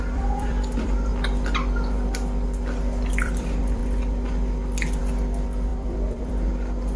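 Chewing a mouthful of crispy battered fried catfish: soft, scattered little crunches and mouth clicks over a faint steady hum.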